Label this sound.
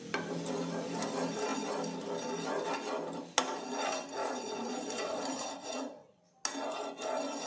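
ladle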